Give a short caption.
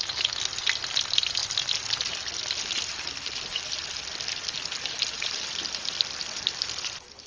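Rice-paper-wrapped shrimp rolls deep-frying in a wok of hot oil.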